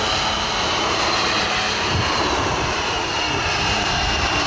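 Multiplex Cargo RC model airplane in flight: the steady high whine of its motor and propeller, with a brief low bump about one and a half seconds in.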